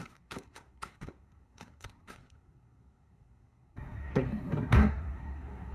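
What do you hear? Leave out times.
Plastic bag of cut daikon radish crinkling and rustling as it is handled and laid into a Toshiba refrigerator's vegetable drawer, with scattered clicks and knocks.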